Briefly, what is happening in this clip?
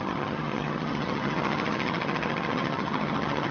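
Steady din of heavy quarry machinery: the diesel engines of a Komatsu PC 350 excavator and a CAT wheel loader over the rattle of a mobile crushing and screening plant.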